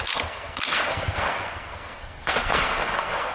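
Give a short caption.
Schmeisser SP15 straight-pull .223 rifle firing.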